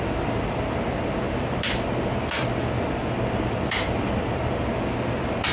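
Four sharp clicks, spaced unevenly over a few seconds, from the switches on a siren and light control box being flipped to shut off the lightbar's functions one by one. A steady low hum runs underneath.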